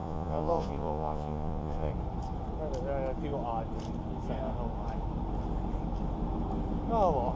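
Steady rumble of city street traffic, with brief indistinct voices.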